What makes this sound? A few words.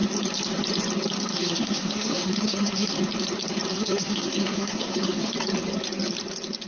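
frying oil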